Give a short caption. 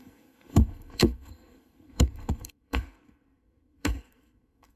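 Hatchet chopping into the base of a thin standing tree trunk.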